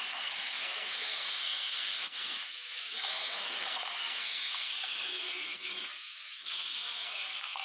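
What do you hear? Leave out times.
Steady loud hiss with a few faint knocks and brief dips in its lower part, heard around a pneumatic benchtop bottle-labeling machine at work.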